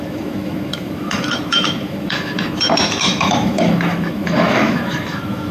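Spoon clinking and scraping against ceramic bowls as chopped onion is scraped from a small bowl into a bowl of yogurt. A run of light clinks comes in the middle, then a brief soft scrape and one last clink near the end.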